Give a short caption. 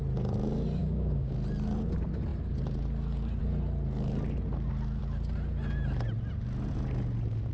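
Off-road vehicle engine running at low, varying throttle as it crawls over rock.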